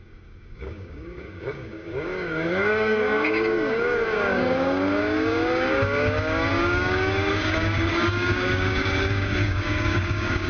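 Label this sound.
motorcycle engine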